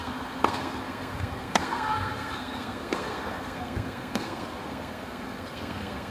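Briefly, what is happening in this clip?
Tennis rally.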